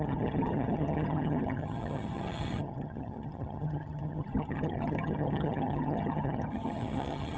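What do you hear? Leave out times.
Scuba diver breathing through a regulator: a short hiss with each inhale.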